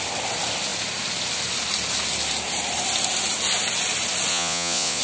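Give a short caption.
Water jet from a garden hose spraying over a small tractor's engine and wheels and splashing onto wet paving: a steady hiss and patter.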